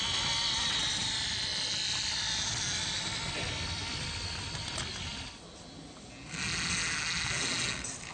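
Whine of a 1:32 Siku Control Fendt 939 RC tractor's small electric drive motor and gears as it pulls two loaded trailers, with a single sharp click about four and a half seconds in. The whine drops away briefly around five seconds in and again near the end.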